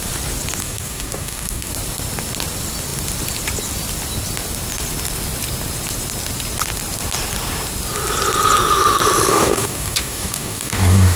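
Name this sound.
slurping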